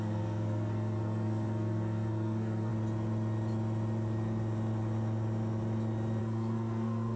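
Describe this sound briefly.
Light gyroplane's engine at takeoff power.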